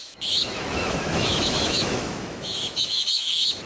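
Nature ambience: a steady rushing wash of noise that swells in about half a second in, with repeated bursts of high bird chirping over it.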